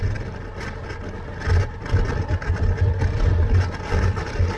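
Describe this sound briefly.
Motorcycle engine running at road speed, with wind buffeting the helmet-mounted microphone in irregular low gusts.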